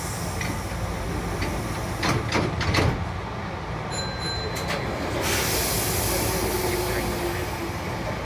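Sounds in the cab of a Hankyu 5100-series electric train: a steady low rumble, a few loud clunks about two and a half seconds in, then a short high beep, and from about the middle onward a louder hiss of compressed air.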